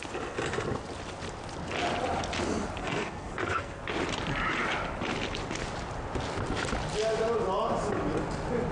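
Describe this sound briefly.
Indistinct voices talking on and off, among short hisses of aerosol spray paint cans and scuffing sounds.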